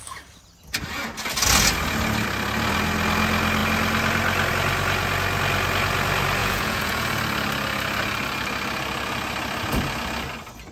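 Volkswagen camper van's engine starting about a second in, then running steadily as the van is reversed off its levelling ramps. The sound cuts off shortly before the end.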